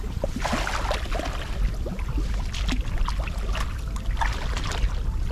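Irregular sloshing and splashing of water as people wade through a shallow pond, over a constant low wind rumble on the microphone.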